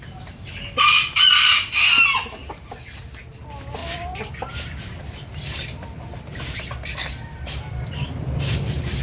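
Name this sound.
rooster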